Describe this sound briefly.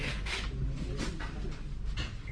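A steady low hum with a few short scuffing noises.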